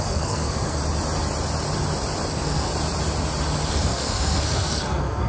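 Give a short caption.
A pair of P36 steam locomotives heading a passenger train on approach, heard as a steady low rumble with hiss that slowly grows louder as the train comes closer.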